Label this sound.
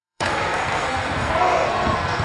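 basketball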